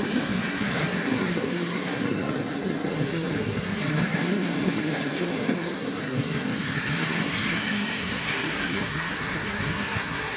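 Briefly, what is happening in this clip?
A passenger train hauled by an EU07 electric locomotive pulling into the station and rolling close past.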